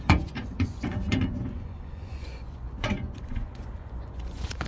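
A metal stove chimney with a hinged rain cap is being handled and pushed down into its roof collar. It gives a string of sharp metallic clicks and knocks, with a short scrape about halfway through.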